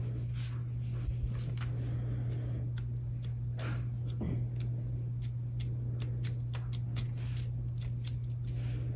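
Scattered light clicks and paper rustles as fingers press a paint-covered plantain leaf onto a sheet of paper, over a steady low hum.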